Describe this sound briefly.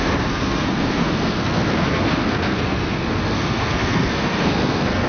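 Go-kart engine running hard at speed, heard from the seat with wind rushing over the microphone.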